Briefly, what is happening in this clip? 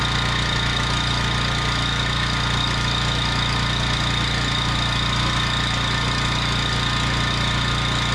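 Honda GX390 single-cylinder gas engine running steadily, driving a triplex plunger pressure-washer pump.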